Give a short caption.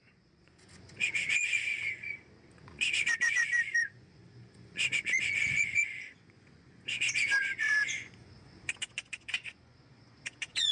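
Javan pied starling (jalak suren) calling loudly.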